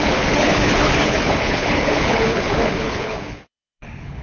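Heavy rain pouring down, a loud steady hiss of downpour that cuts off suddenly about three and a half seconds in, leaving a much quieter background.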